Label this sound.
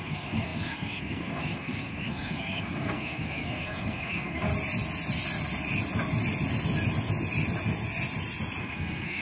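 steam locomotive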